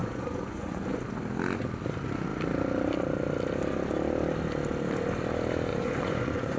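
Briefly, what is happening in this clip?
Kawasaki KLX dirt bike's single-cylinder four-stroke engine running at low speed, the throttle opening and easing off in turns, with a few sharp knocks as the bike jolts over ruts.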